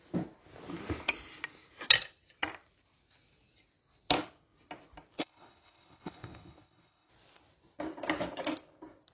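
Wooden spoons and hand tools being handled and set down on a cloth-covered table: scattered rustling and scraping with a few sharp knocks and clicks.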